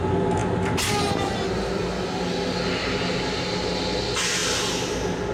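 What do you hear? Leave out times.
Plastic toilet seat lowered onto a stainless-steel train toilet bowl.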